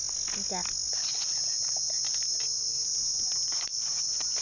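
A steady, high-pitched insect chorus drones throughout. Scattered small clicks and snaps come from hands peeling and cutting a giant freshwater prawn against a boti blade, with one sharper click about four seconds in.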